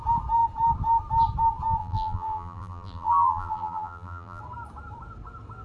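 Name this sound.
zebra dove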